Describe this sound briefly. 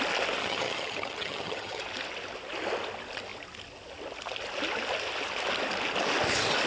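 Hippopotamus wading and rolling over in shallow water.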